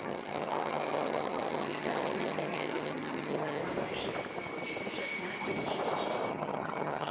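A train rolling along the rails, its wheels giving a steady high-pitched squeal over a low rumble.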